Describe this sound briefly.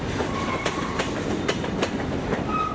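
Freight train cars rolling past close by: a steady loud rumble and clatter of wheels over the rails, with high-pitched wheel squeal coming and going.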